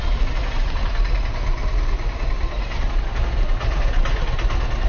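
Steady engine and road rumble heard from inside a moving car in street traffic, deep and continuous.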